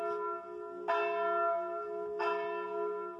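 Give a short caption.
Church bells ringing.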